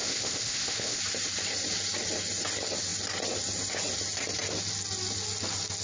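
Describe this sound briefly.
Pre-cooked lentils sizzling and frying in hot oil with chopped garlic in an aluminium pan, stirred with a metal ladle.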